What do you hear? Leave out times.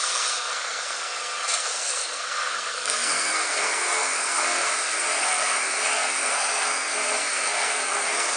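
Corded reciprocating saw with a Silky pruning blade running and cutting through a green tree branch held in a vise.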